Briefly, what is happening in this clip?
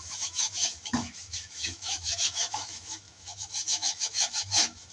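Soapy sponge scrubbing a plastic jug by hand: rubbing strokes that swell and fade in stretches.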